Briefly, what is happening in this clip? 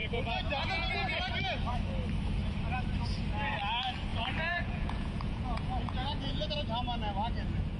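Footballers shouting short calls to one another in bursts across the pitch, over a steady low rumble, with a few sharp knocks of the ball being kicked.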